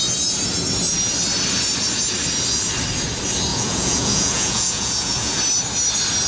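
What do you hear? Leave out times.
Antonov An-178's turbofan engines whining at the ground.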